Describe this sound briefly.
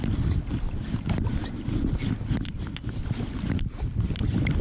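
Wind buffeting the microphone, a steady low rumble, with short rustles and crackles from dry reeds brushing past.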